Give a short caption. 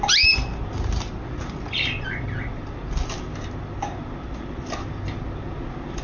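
Pet canaries in a wire cage giving scattered short chirps and calls, two of them louder calls that sweep upward in pitch, among light flutters and taps of the birds moving about the cage.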